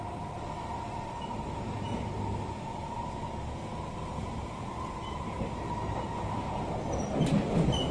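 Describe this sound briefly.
SMRT C151 train heard from inside the carriage as it runs, with a steady high motor whine over the rumble of the wheels. In the later part the whine falls in pitch and several tones sound together.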